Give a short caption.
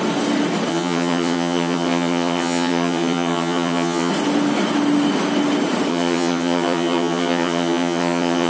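Cotton waste recycling machinery running: electric motors, belt and gear drives and a blower fan make a steady mechanical drone with a constant hum.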